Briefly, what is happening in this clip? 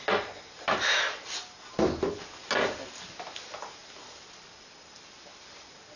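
Handling noise from a bee costume's wire-framed wings being pulled on over the shoulders.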